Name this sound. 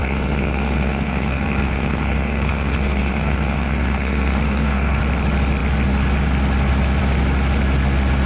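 light aircraft engine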